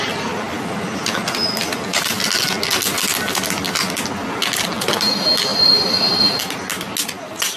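Plastic chocolate-bar wrappers crinkling and clicking as they are handled, in irregular sharp crackles that start about a second in and stop just before the end.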